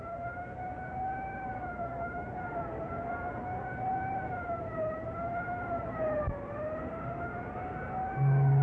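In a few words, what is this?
foghorn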